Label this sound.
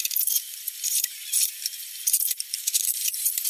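wood handling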